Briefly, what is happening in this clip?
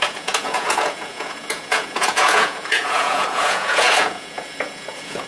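Hands handling a cardboard toy box and a clear plastic insert tray: irregular clicks, taps and scraping rustles.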